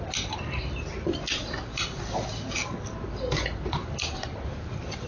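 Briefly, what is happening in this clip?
Close-miked eating sounds.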